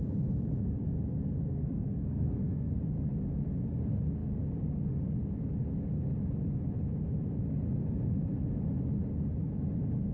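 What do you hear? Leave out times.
Steady low rumble inside a jet airliner's cabin: engine and airflow noise heard from a window seat in flight.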